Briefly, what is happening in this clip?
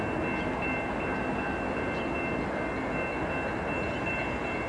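Level-crossing bell ringing with a steady repeated stroke over the rumble of a CN freight's diesel locomotive.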